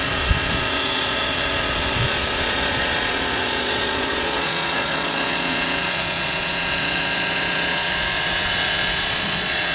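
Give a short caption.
Hilti cordless hammer drill running steadily without a break, hammering a steel lightning-protection earth rod down into the ground.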